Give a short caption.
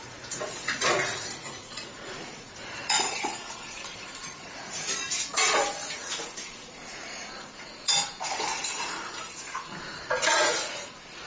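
Stainless steel ladle clinking against a steel pot and small steel cups while liquid is ladled from the pot into the cups.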